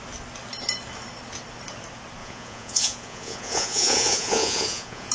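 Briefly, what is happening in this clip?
Spicy noodles being slurped into the mouth.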